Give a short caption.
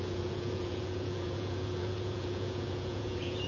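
Honeybees buzzing in a steady, even hum at the hive entrance.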